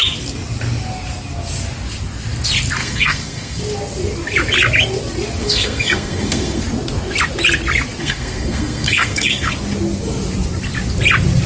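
Caged budgerigars chirping in short, scattered calls, a few every couple of seconds, the loudest at the very beginning, over a low steady rumble.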